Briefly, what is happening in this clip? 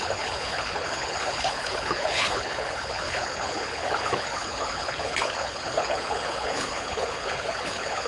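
Forest ambience: a shallow stream trickling steadily under a constant high drone of insects, with a few scattered light clicks and snaps.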